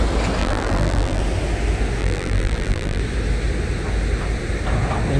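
Wind buffeting the camera's microphone: a steady, rumbling hiss that rises and falls slightly, heaviest in the low end.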